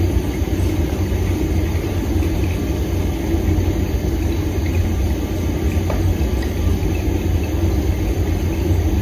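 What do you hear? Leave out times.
Steady low rumble of background noise that holds even throughout.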